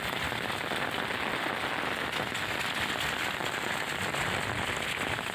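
Heavy rain falling steadily on a brick-paved lane, a dense even hiss that neither builds nor eases.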